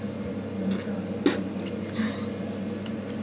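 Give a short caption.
Toothbrush scrubbing teeth in quick, steady strokes.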